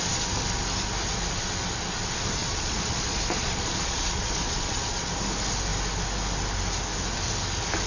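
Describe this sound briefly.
Corned beef sizzling steadily in a nonstick frying pan as it is stirred with a spatula, frying off its last moisture on its way to crisp.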